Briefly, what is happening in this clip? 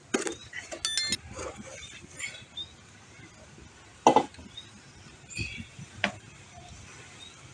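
Scattered clinks and knocks of an aluminium cooking pot and utensils being stirred and handled.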